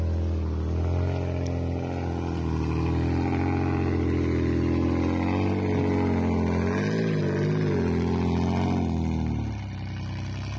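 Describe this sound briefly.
Engine of a tube-frame off-road rock-crawler buggy revving up and down as it climbs over rocks.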